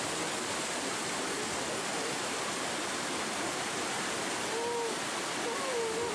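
Steady rush of white water from a rocky mountain stream and the waterfall above it. Faint voices of people come through about two-thirds of the way in.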